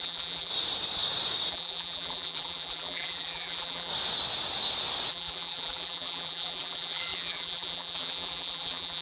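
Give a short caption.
Dog-day cicada (Neotibicen canicularis) singing.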